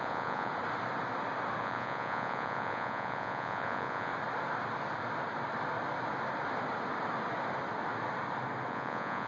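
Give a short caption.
A steady rushing noise at an even level throughout.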